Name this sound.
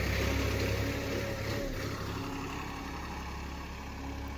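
tractor engine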